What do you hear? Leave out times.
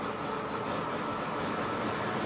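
Diesel engine of a freshly restored Hitachi excavator running steadily and smoking from its exhaust stack.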